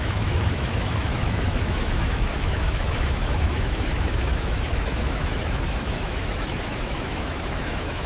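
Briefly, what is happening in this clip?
Heavy rain falling steadily, with thunder.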